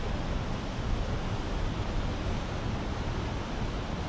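Fast-flowing mountain river with a powerful current: a steady, even rush of water.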